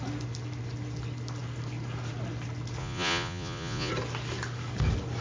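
A group of cats eating wet food from bowls on a tiled floor: faint chewing and lapping over a steady low hum, with a sharp knock about two and a half seconds in and two more near the end.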